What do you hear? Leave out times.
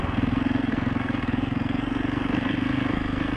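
KTM 450 EXC enduro motorcycle's single-cylinder four-stroke engine running steadily as the bike rides a dirt trail.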